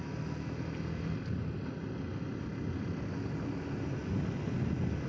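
Suzuki Gixxer motorcycle cruising at steady speed: an even engine hum under a rush of wind noise.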